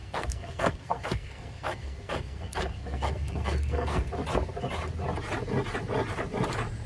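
Knife cutting a pumpkin into small pieces: a run of short, uneven cuts and scrapes, several a second.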